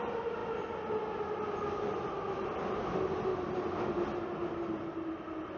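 Metro train running in a tunnel, heard loud and rumbling, with a motor whine that falls slowly and steadily in pitch as the train slows down.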